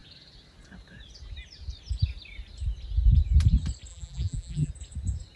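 Many small birds of a mixed feeding flock chirping and twittering. From about one and a half seconds in, an uneven low rumble grows beneath them and becomes the loudest part, with a single sharp click near the middle.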